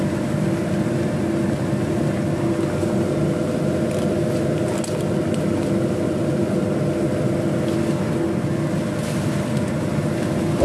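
Steady mechanical hum with a constant drone, a few faint clicks, and a brief low bump near the end.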